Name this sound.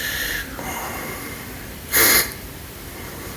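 breathing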